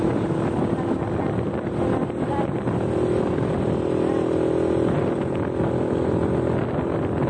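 Motorcycle engine running at a steady pitch while riding, heard from the pillion seat over a constant rush of wind and road noise.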